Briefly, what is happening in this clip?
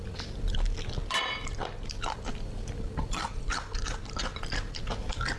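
Close-miked eating of sea snails in a spicy sauce: sucking the meat out of the shells and chewing, with a dense run of small sharp clicks and crunchy bites.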